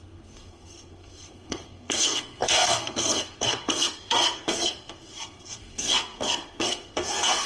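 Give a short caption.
Metal ladle scraping and stirring flour in oil against a non-stick kadhai, cooking a roux for white sauce. Quick repeated strokes.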